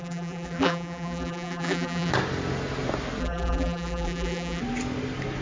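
A few sharp clicks and taps from electrical wires and a plug being handled, over a steady low hum. The loudest click comes about a second in.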